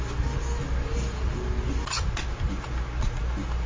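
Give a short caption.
Hands opening a small paperboard box and unfolding the paper leaflet inside: scattered light clicks, taps and crinkles, over a steady low hum.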